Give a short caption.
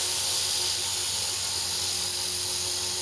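EXI 450 Pro electric RC helicopter's brushless motor and rotor running with a high whine.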